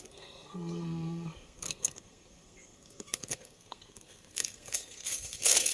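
Cellophane bouquet wrapping rustling and crinkling as it is handled close to the microphone, with scattered clicks and a louder burst of handling noise near the end. A short hummed "mm" about half a second in.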